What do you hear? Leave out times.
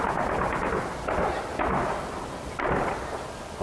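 A fireworks display.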